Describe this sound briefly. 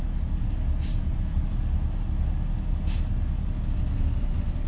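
Inside a TCV Karat city bus under way: the engine gives a steady low drone.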